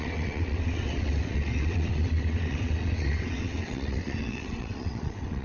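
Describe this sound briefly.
Double-stack intermodal freight train rolling past: a steady heavy rumble of steel wheels on rail and rattling well cars.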